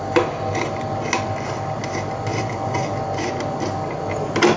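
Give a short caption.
A small screwdriver and screws clicking and tapping against a graphics card.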